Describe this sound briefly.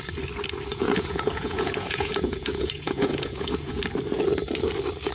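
Close rustling and crackling of banana plant material being handled and pulled apart.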